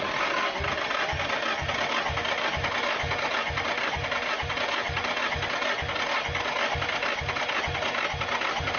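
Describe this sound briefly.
Nissan SR20DET four-cylinder turbo engine being cranked on its starter motor, with fuel and ignition cut so it does not fire, for a compression test.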